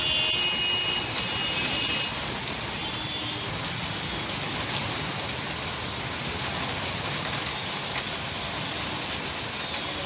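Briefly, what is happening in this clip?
Heavy rain hissing steadily on a flooded road, with traffic driving through the water.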